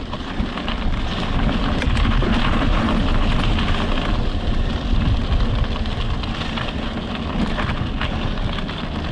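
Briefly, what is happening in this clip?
Electric mountain bike rolling along a dirt trail: tyres crunching over gravel with scattered clicks and rattles from the bike.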